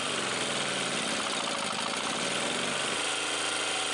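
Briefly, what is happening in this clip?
Small generator engine running on wood gas from a gasifier, under electrical load.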